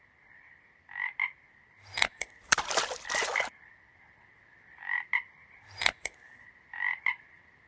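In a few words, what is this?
frog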